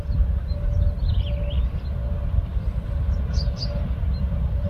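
Class 18E electric locomotives approaching in the distance: a low rumble with a faint steady hum that swells and fades. Birds chirp twice, once about a second in and again past the middle.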